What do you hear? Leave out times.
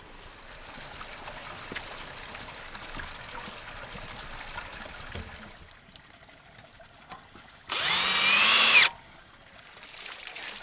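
Water pouring and splashing steadily from a stone channel onto a wooden water wheel that turns a fish rotisserie drum.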